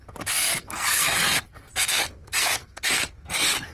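Hand ratchet worked back and forth, running down the valve body bolts on a 68RFE transmission: a rhythmic rasping stroke about twice a second.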